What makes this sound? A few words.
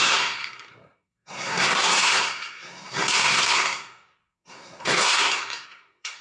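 pet feeder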